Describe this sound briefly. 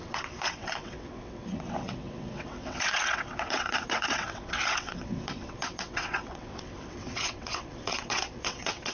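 Hard plastic doll accessories clicking and tapping as they are handled and set down, with a small plastic toy handbag being opened and snapped shut. Sharp clicks in irregular clusters.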